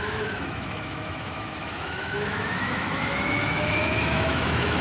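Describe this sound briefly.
Diesel engine of a McNeilus automated side-loader garbage truck running steadily.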